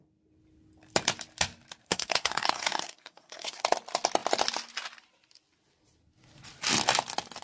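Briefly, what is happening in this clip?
A car tyre rolling over thin plastic bowls full of metallic bead necklaces: the plastic cracks and crunches while the beads click and rattle under the tread, in about four bursts with short pauses between.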